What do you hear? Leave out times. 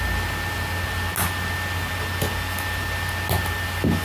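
K'nex plastic rods and connectors clicking and tapping as they are handled, with about six sharp, separate clicks.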